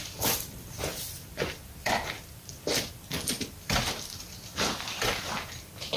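Footsteps on loose gravel and stones, an uneven step roughly every half second to a second, dying away near the end.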